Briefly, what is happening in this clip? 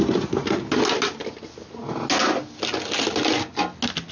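Pokémon trading cards being handled and sorted through by hand, giving a run of irregular light clicks and taps.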